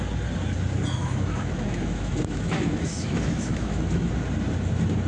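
Inside a city bus on the move: a steady low engine and road rumble, with a few brief rattles about two and a half to three seconds in.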